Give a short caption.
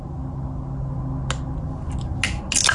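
Small handling sounds from a roll of washi tape and its plastic wrapping: a few soft, separate clicks.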